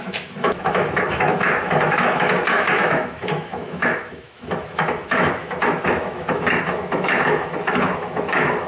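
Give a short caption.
Homemade steel bench vise being worked: the square-tube movable jaw sliding along its slide and the screw spun by its handle bar, giving a busy run of metal scrapes, rattles and clicks.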